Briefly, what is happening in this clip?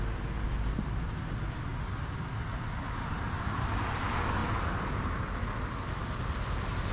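Street traffic going by: a steady low engine rumble.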